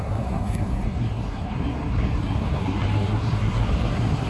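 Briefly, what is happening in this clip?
Scania L94UB city bus with engine running in a steady low rumble as it pulls in and stands at the stop.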